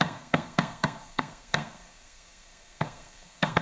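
Chalk writing on a chalkboard: a quick run of sharp taps and short scratches as letters are written, a pause of about a second, then a few more taps near the end.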